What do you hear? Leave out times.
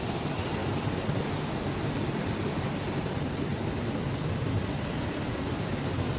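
Steady, loud din of a row of automatic spoon and fork flat-polishing machines with robot arms running.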